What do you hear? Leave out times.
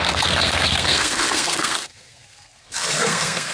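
Tomatoes being picked from leafy vines and tipped into a woven bamboo basket: rustling leaves and light knocks of fruit over a low rushing background noise.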